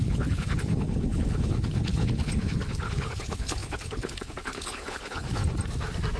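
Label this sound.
dog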